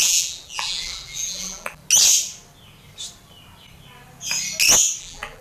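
Fischer's lovebird calling: three loud, shrill calls roughly two and a half seconds apart, with softer chirps between them and a short sharp chirp near the end.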